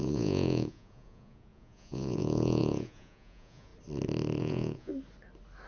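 Dog snoring: three snores about two seconds apart, each lasting about a second.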